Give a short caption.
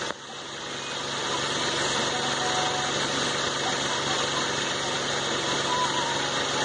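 Hyundai HB20 engine idling, its accessory belt turning over the alternator, water pump and idler pulleys, the short 5PK938 belt that bypasses the air-conditioning compressor.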